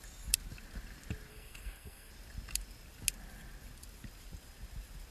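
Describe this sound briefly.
Underwater sound of a scuba diver.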